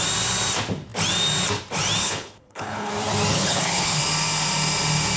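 Cordless drill driving a hole saw into a bath's tap deck. The motor whines up to speed and cuts briefly, stops and restarts in two short bursts, then runs for about three seconds, its pitch rising, before stopping near the end. The on-off trigger work is the slow start that keeps the hole saw from wandering off its mark.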